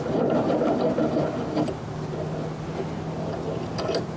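Bench vise being cranked tight on a steel oil filter can: the screw and sliding handle rattle and click for about the first two seconds, then a few sharp clicks about four seconds in.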